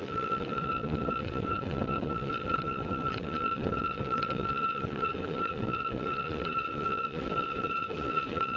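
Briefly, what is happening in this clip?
A vehicle in motion: a steady rumble with a dense rattle, and a constant high whine over it.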